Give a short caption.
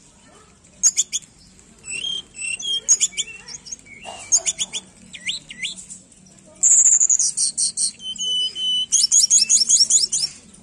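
Caged tledekan gunung singing: bursts of high, fast trills and series of rising whistled notes in repeated phrases, with single chips scattered between them.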